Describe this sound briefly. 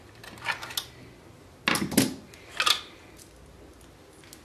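Irregular clicks, knocks and rattles of a screwdriver and small parts against the black plastic housing of a Medion MD82464 CD radio being taken apart, as screws are turned out and circuit boards lifted loose.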